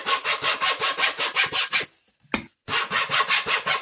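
A small metal-framed hacksaw sawing around a cardboard tube in quick, even rasping strokes, about six or seven a second, deepening a groove without cutting through the tube wall. The sawing breaks off briefly about two seconds in, with a single knock, then starts again.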